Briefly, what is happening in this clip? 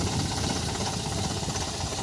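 Eicher 485 tractor's three-cylinder diesel engine running steadily at low revs while it pulls a tined implement through tilled soil.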